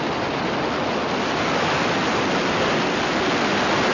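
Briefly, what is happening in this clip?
Wind rushing over the microphone of a motorcycle being ridden, a steady loud roar with the engine faintly underneath.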